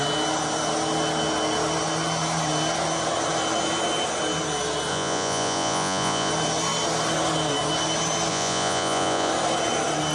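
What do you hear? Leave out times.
Hoover WindTunnel 3 High Performance Pet upright vacuum cleaner running on carpet: a steady motor and airflow whine with a thin high tone, its lower hum dipping slightly in pitch now and then.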